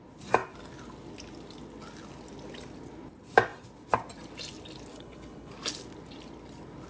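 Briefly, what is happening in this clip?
Scattered clinks and knocks of kitchen utensils against glass and dishes during food prep, about a dozen separate hits, a few of them ringing briefly.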